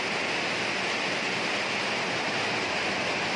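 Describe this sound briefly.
Heavy rain pouring down in a rainstorm: a steady, even rushing hiss.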